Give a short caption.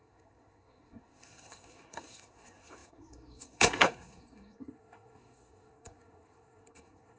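Raw lamb shoulder dropped onto a wooden chopping board.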